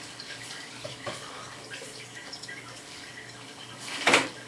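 Aquarium water trickling and dripping from the tank's circulation, over a steady low hum from its pump. About four seconds in comes one short, louder rush.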